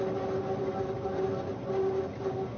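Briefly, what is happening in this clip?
Electric train running and accelerating: a steady rumble of wheels on rail with a motor whine that rises slowly in pitch as the train speeds up, and a few sharp clicks.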